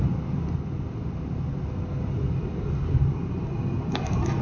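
Steady cabin noise inside a Boeing 747-400 in flight: a low, even roar of engines and airflow. Near the end there is a brief run of light clicks.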